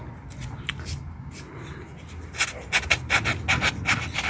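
Sandpaper (240 grit) rubbed by hand over the curb-rashed lip of a metal car wheel rim, sanding down the gouges. A few scattered strokes at first, then from about two and a half seconds in a run of quick back-and-forth strokes, about four or five a second.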